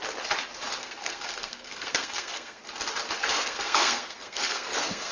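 Paper rustling, crinkling and tearing as a wrapped present is opened by hand, in irregular crackles that are loudest about four seconds in.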